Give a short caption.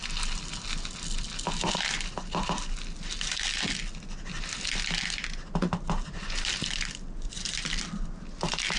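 Dry rolled oats being shaken out of a canister into a plastic measuring cup.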